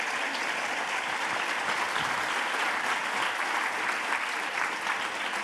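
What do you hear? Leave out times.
Audience applauding, many hands clapping steadily.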